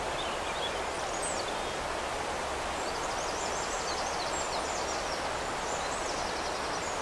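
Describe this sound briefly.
Steady rush of flowing river water.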